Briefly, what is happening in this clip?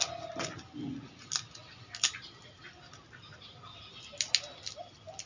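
Roasted crab shells cracking and snapping as they are broken apart by hand, in irregular sharp clicks.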